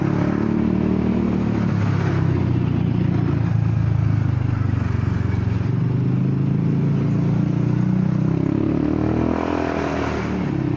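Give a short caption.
Honda Forza 300 scooter's single-cylinder engine running at low speed through a loud, broken exhaust.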